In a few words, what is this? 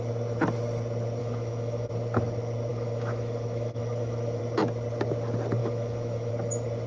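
embroidery needle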